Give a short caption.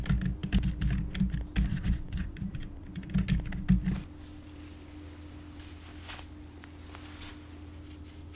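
Typing on a computer keyboard.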